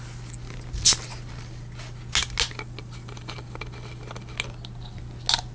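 Plastic soda bottle handled and its screw cap twisted open: a few separate sharp clicks and cracks, one about half a second in, a quick pair about two seconds in and one near the end, over a faint steady low hum.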